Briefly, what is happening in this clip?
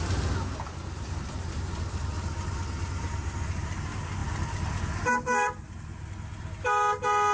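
The motorhome's 440 V8 with a Thermo-Quad carburetor running.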